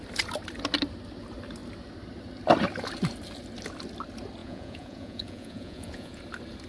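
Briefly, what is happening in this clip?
Hands splashing and sloshing in shallow muddy water and squelching through wet mud while digging for freshwater clams.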